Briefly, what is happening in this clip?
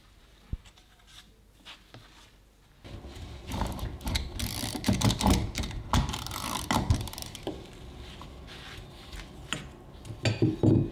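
Hand tools working on the rusty hub and parts of an antique Metabo hand-cranked grinder as it is taken apart.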